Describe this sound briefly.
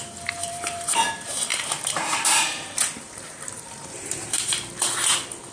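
Crabs being handled on steel plates: scattered light clinks and knocks of shells and hands against the metal plates, with a few sharper clanks of the plates themselves.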